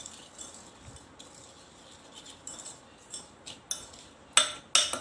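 Wire whisk scraping and ticking against a stainless steel bowl while butter is beaten with powdered sugar, with three sharper metal clinks near the end.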